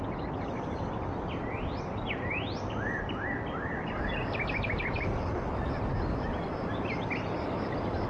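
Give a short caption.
Several wild birds calling over steady wind noise: short whistled notes sweeping up and down, and quick runs of chirps.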